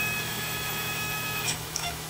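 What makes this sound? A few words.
CNC lathe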